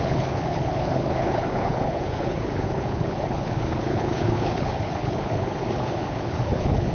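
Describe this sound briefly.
Steady ride noise from inside a moving motorbike-drawn tuk-tuk in city traffic: the motorbike engine running under a constant rush of wind on the microphone.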